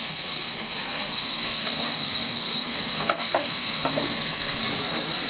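Band saw cutting timber: a steady high hiss, broken by a brief dip and a couple of short knocks about three seconds in.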